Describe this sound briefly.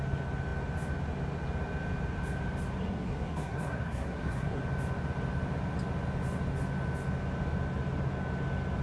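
Diesel bus engine and drivetrain running under way, heard from inside the passenger saloon.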